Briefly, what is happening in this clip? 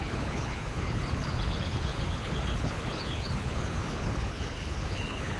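Steady low rumble of wind and road noise as the view travels along the road.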